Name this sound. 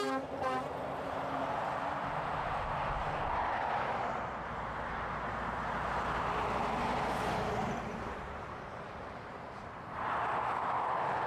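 road traffic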